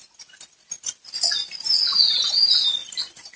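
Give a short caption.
Rain dripping.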